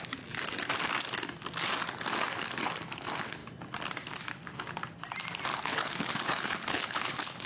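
Shiny holographic gift-wrapping paper being torn and crumpled by hand, a continuous crinkling and ripping.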